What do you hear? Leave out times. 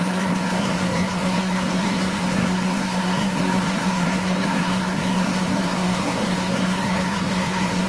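Kubota DC-108X combine harvester's diesel engine running at a constant speed while the machine cuts rice, a steady drone with an even low hum that doesn't change.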